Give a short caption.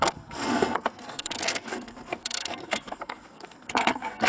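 Irregular clicks, knocks and short scrapes as a vintage wall clock's dial and movement are handled and turned by hand.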